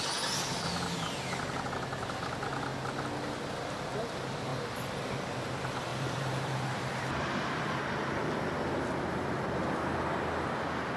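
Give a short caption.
Car engine running with a low steady hum.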